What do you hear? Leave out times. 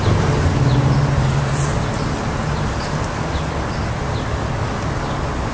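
Outdoor background sound.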